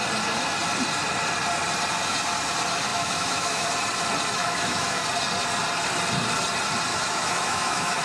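King Arthur class 4-6-0 steam locomotive No. 777, creeping slowly onto a turntable, giving off a steady hiss of escaping steam with several steady tones in it.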